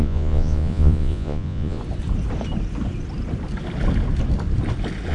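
Wind buffeting the microphone in uneven low gusts, a rumbling noise that swells and fades.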